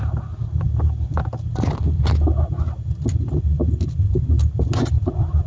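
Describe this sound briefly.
Scattered small clicks and ticks of scissors snipping and of small hard plastic model parts being handled and fitted, over a steady low rumble.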